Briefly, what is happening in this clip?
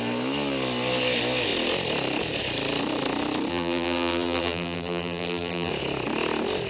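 Enduro motorcycle engine revving hard under riding, its pitch rising and falling again and again as the throttle is worked, heard from a helmet-mounted camera.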